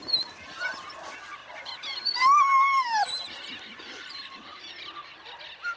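A dog whining, one long call about two and a half seconds in that rises, holds and then falls in pitch.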